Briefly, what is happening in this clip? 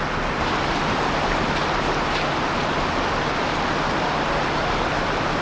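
Floodwater rushing along a street and churning around a utility pole.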